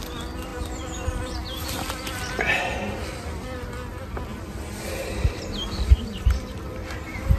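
Honeybees buzzing over an open hive, a steady hum. A few low thumps come in the second half.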